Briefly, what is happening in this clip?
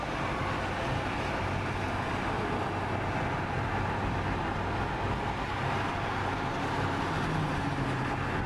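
Steady road noise inside a moving car's cabin at freeway speed: tyres and engine running evenly, with other traffic driving alongside.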